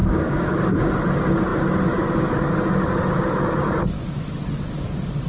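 Power sunroof of a BMW 3 Series opening: its electric motor gives a faint, steady whir for about four seconds, then stops abruptly.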